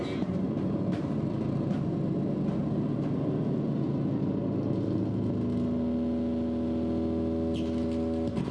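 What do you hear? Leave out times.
Loud, sustained distorted electric-guitar drone and feedback from a guitar laid on the stage floor and worked through effects pedals into amplifier stacks.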